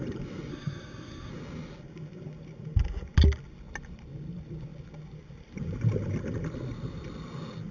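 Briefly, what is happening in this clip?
Scuba diver's breathing heard through an underwater camera housing.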